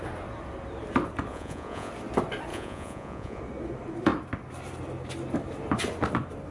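Sharp, separate knocks on a hard tiled floor, a few seconds apart. Near the end a tennis ball drops and bounces on the tiles, giving a quick run of knocks.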